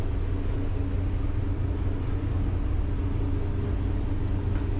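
Car ferry's engines running with a steady low drone and hum, heard from the wheelhouse.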